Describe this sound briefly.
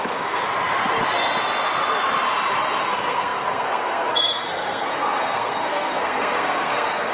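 Loud, steady din of a crowded indoor volleyball gym: many voices shouting and cheering at once, with balls bouncing on the hardwood floor.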